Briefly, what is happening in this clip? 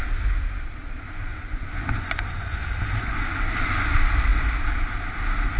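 Skis sliding over snow on a downhill run, with steady wind rumble on the action camera's microphone.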